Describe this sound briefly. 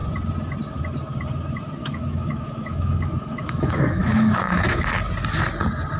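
Inside a slowly moving car: a low engine and tyre rumble.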